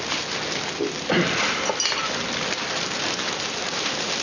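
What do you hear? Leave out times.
Large plastic bags crinkling and crackling continuously as bedding is stuffed and sealed into them, with a few soft knocks.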